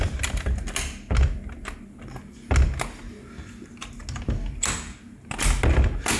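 Irregular knocks and low thuds, a sharp one about every second or so: footsteps on wooden decking.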